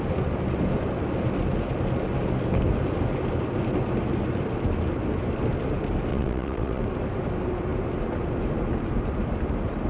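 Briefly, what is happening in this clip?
Road noise heard from inside a car on a wet road: tyre hiss and the engine running.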